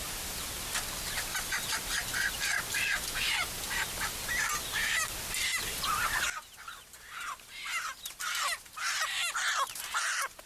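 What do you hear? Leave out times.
A flock of domestic chickens calling.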